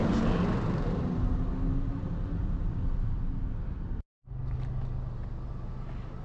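Motor vehicle on the move: steady engine and road noise, loudest in the lows. Just past halfway it is broken by a brief silent gap, after which a steady low engine hum continues.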